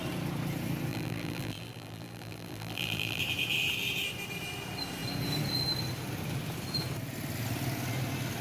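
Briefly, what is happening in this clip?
Busy street traffic: motorcycle and auto-rickshaw engines running.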